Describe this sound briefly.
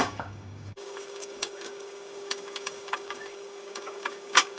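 Hand kneading soft flour dough in a bowl, with scattered light clicks and taps against the bowl.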